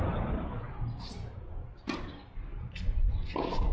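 Tennis ball in play on a hard court: a sharp pop of racket on ball about two seconds in, then several quick pops of hits and bounces near the end.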